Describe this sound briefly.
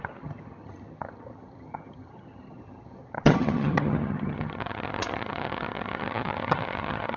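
Aerial fireworks shells bursting.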